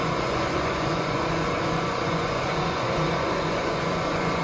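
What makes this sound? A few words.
subway station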